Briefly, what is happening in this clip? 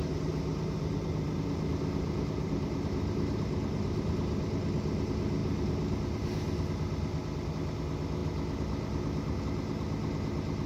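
Mercedes-Benz Citaro O530 city bus diesel engine running with a steady low drone.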